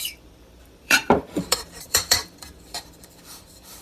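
A metal spoon clinking and scraping against a glass bowl and a round metal baking pan as tomato sauce is spooned onto pizza dough and spread. One sharp clink just after the start, a quick cluster about a second in, two more a little after two seconds, then soft scraping.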